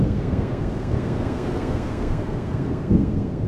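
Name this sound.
thunder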